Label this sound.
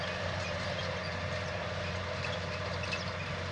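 tractor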